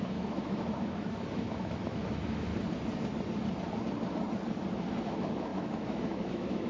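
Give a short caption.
A Freightliner Class 66 diesel locomotive hauls a container freight train past at speed.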